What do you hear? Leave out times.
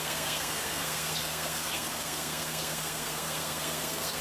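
Steady outdoor background hiss with a low steady hum underneath and short, faint high chirps scattered irregularly through it.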